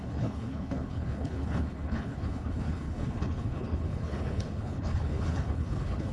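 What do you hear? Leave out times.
CSX diesel freight locomotives sounding their chord air horn for a road grade crossing in three blasts, the last the loudest, over the steady rumble of the engines.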